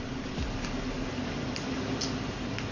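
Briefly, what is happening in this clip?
Holographic vinyl being weeded with a hook tool: the thin film crackles and ticks in scattered bursts as it is peeled back from its backing sheet.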